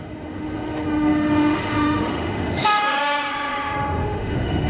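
Diesel locomotive air horn sounding twice as the train approaches slowly: a softer blast about a second in, then a louder, brighter multi-tone chord about three seconds in that lasts a second and a half. The locomotive's engine and the rolling train rumble underneath.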